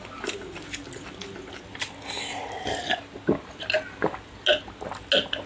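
Close mouth sounds of people chewing food by hand-fed mouthfuls of rice and boiled chicken: irregular wet smacks and clicks, with two sharper clicks near the end.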